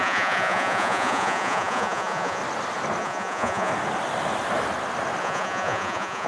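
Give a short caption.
Distant fireworks.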